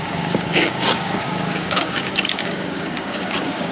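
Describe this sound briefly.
Newborn Ragdoll kittens nursing: a few faint short clicks and squeaks scattered over a steady low hum.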